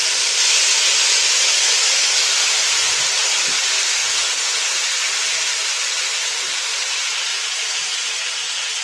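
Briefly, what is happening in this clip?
Yogurt-marinated chicken pieces sizzling in hot oil in a stainless-steel wok.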